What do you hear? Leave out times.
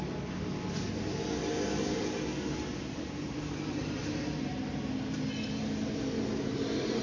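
Suzuki Cultus's 1.0-litre three-cylinder engine running, heard from inside the cabin, its pitch rising and falling as it is revved a few times.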